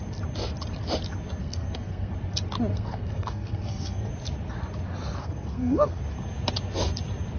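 Close-miked chewing of a noodle salad with crunchy pig's ear, with scattered crisp crunches and mouth clicks. About five and a half seconds in there is one short rising 'mm' from the eater.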